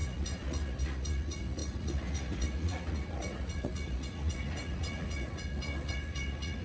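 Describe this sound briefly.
Loaded coal hopper cars rolling through a grade crossing: a steady heavy rumble of steel wheels on rail.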